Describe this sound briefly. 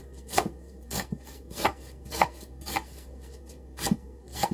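Kitchen knife slicing a red onion on a wooden cutting board.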